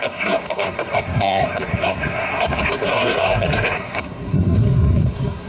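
Air traffic control chatter over a handheld radio, thin and tinny, that cuts off suddenly about four seconds in. A low rumble of the landing Dassault Falcon 50's jet engines swells near the end.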